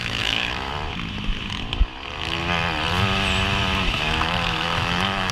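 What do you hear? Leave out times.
Off-road motorcycle engine at race pace heard from on board, its revs rising and falling again and again through gear changes and corners.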